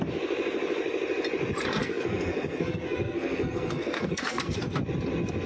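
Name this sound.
stand mixer bowl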